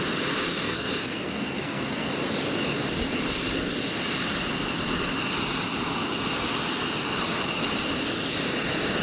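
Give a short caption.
Aircraft engines running on the ramp.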